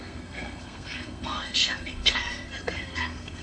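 A person whispering a short phrase, breathy and soft, starting about a second in.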